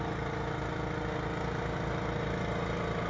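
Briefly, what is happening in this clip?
Engine-driven generator running steadily with an even, low hum.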